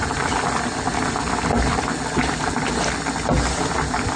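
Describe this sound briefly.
Tomato sauce with prawns, mussels and squid bubbling in a steel pot as a wooden spoon stirs it, with a few short knocks of the spoon against the pot.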